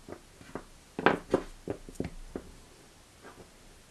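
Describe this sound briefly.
Rolls of washi tape handled on a tabletop: scattered light clicks and taps as the rolls are picked up, pressed together and set down.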